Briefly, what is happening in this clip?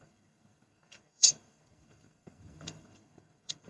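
Close-up eating sounds from a mouthful of rice off a plastic spoon and bites of pork chop.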